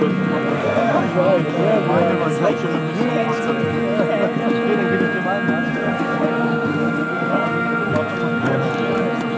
Obelių seniūnija, Lithuania - Rainbow shaman
European Rainbow Gatherings in the Baltics